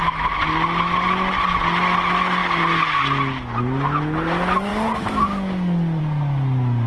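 Car engine revving hard with its tyres squealing as it slides sideways through the bends. The squeal stops about three seconds in, the revs climb and drop again, and they fall away steadily near the end.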